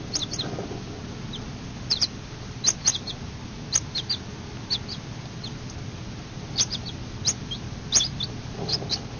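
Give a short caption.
Baby bantam chicks peeping.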